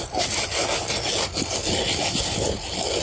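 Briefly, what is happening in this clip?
A macaque monkey biting and chewing soft, ripe banana flesh.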